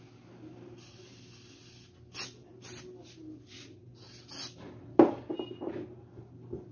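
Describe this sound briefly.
Mallory fan motor, switched on with its shaft seized in the bushing, humming steadily at mains pitch without turning freely. Penetrating-oil spray hisses onto the shaft in short bursts.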